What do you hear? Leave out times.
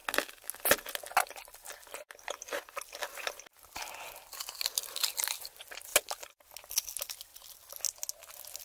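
Close-miked ASMR eating: crunchy bites and chewing of crisp food, a dense run of crackly crunches that breaks off abruptly several times.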